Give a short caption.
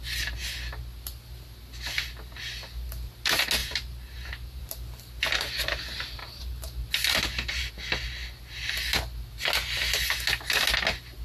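Thick glossy pages of a photobook being turned by hand: faint paper swishes and rustles, with a few sharper snaps of the pages.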